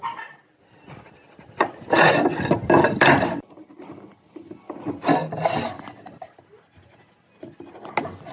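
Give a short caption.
Wood being scraped and rubbed by hand in irregular bursts of strokes.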